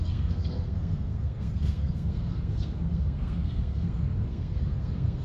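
Small birds giving short, scattered chirps over a steady low background rumble.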